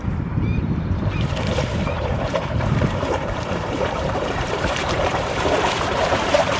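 Terrier wading through shallow pond water, its legs splashing and sloshing in a steady patter that grows louder as it comes closer.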